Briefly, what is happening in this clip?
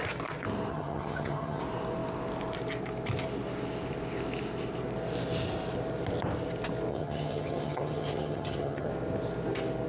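Kitchen clatter: dishes and utensils clinking and knocking.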